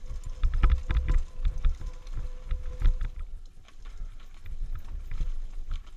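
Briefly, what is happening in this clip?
Mountain bike rattling and knocking over a rocky trail at speed, many short clatters from the chain and frame. Wind buffets the camera's microphone as a low, continuous rumble underneath.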